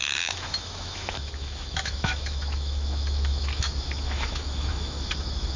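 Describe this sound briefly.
Crickets chirring steadily and high.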